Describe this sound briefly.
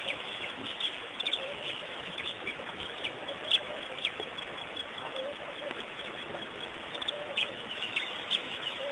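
Birds chirping and calling over steady outdoor ambience at a waterhole: many short, high chirps throughout, with some lower calls.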